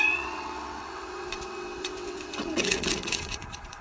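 Level-crossing barrier raising: the yodel alarm cuts off, and a steady hum from the barrier mechanism runs for about two and a half seconds. It stops with a short clatter of clicks and knocks as the boom reaches its raised position.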